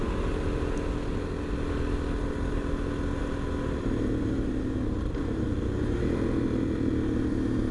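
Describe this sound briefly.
Single-cylinder four-stroke engine of a 2019 Suzuki DR-Z400 motorcycle running under way.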